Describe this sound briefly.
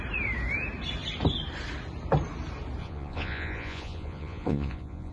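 Birds chirping and warbling outdoors, with a few sharp knocks and clicks.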